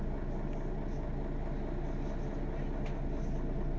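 Mercedes-Benz Citaro city bus engine idling steadily, a constant low hum.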